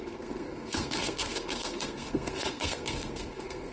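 Tarot cards being handled and shuffled: a few soft, scattered clicks and slaps of the cards, starting about a second in.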